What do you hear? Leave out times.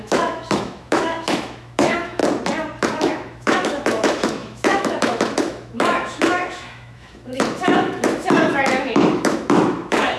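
Tap shoes striking a hard studio floor in quick, rhythmic runs of taps as a tap routine is danced.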